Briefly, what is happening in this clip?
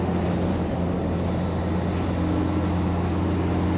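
Semi truck's heavy diesel engine running steadily at highway cruising speed, with road and wind noise.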